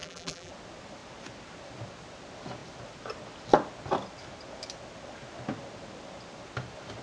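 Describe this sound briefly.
Light clicks, taps and crackles of a laptop LCD panel and its tape and plastic cover being handled.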